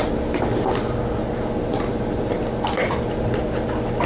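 1978 Topps cardboard baseball cards being handled and shuffled: a few faint light clicks and rustles, the sharpest at the start and about three seconds in, over a low steady room hum.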